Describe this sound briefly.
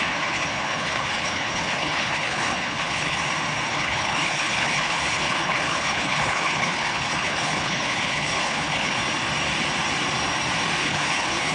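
Airbus A340's four jet engines running at taxi power as the airliner rolls slowly in: a loud, steady rush with a thin high whine over it.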